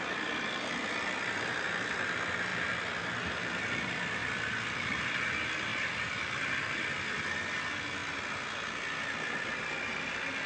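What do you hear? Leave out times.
Tri-ang OO-gauge model Britannia locomotive hauling a rake of Pullman coaches round the layout.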